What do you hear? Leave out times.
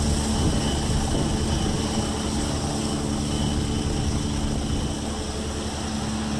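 MBB Bo 105 helicopter, with twin Allison 250-C20B turboshaft engines and a four-blade main rotor, flying overhead and away: steady rotor and engine noise with a thin high whine, fading gradually.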